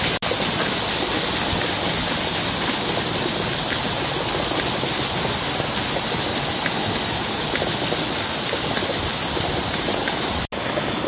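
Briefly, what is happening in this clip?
Stuart 10H model steam engine running on steam, giving a steady hiss of steam.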